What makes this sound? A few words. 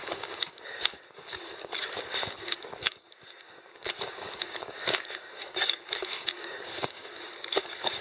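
footsteps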